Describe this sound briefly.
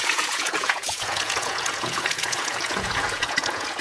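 Spring water pouring steadily from a hose into a plastic barrel and a large plastic water jug.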